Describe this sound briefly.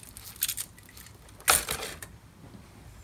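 Small metal parts and a coiled steel-armoured DRO read-head cable being handled by hand, clinking and rattling.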